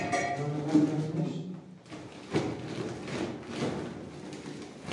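A thin plastic tablecloth crinkling and rustling as it is pulled out and unfolded by hand, with a few light taps.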